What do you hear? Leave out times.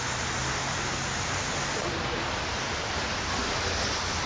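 Heavy rain falling steadily on a flooded street, an even hiss.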